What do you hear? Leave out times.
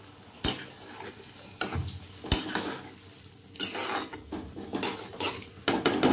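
A cooking spoon stirring prawns and pointed gourd in a pan of thin curry, scraping along the pan in short strokes, with a few sharp knocks against the rim.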